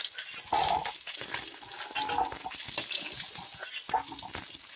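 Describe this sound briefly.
Pieces of snakehead (shol) fish sizzling in hot oil in an aluminium kadai, while a steel spatula scrapes and knocks against the pan, lifting the fried pieces out one by one.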